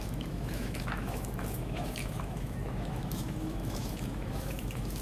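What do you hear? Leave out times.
Fingers working rice and vegetable curry on a banana leaf.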